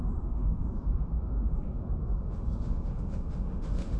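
Outdoor woodland ambience: a steady low rumble of wind on the microphone, with faint bird chirps from about halfway through.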